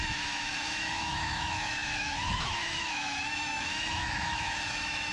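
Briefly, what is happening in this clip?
GEPRC 5-inch FPV quadcopter's brushless motors and propellers whining steadily in flight, the pitch sagging and rising with throttle.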